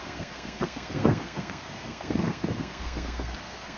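Wind buffeting the microphone over a soft wash of surf breaking on a rock wall, with a low gust rumble about three seconds in.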